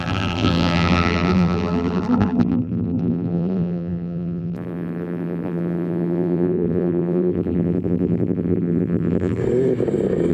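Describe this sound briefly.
Rally cars driven hard on a stage, engines revving up and dropping again and again through gear changes and corners, in several short clips one after another.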